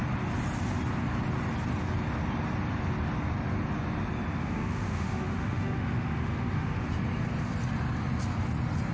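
A motor running steadily: a loud, even low hum with a constant drone.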